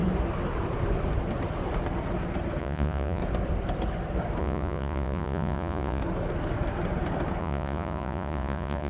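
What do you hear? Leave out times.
Miniature 7¼ inch gauge railway train running along the track: a steady rumble of the carriage wheels on the rails, with occasional sharp clicks.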